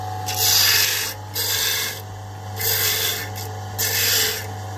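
Bench-mounted electric disc sander running with a steady hum while a cast resin bracelet is pressed against the spinning disc four times, each pass a harsh rasping grind lasting under a second. This is rough-sanding to take off the sharp edges of the resin.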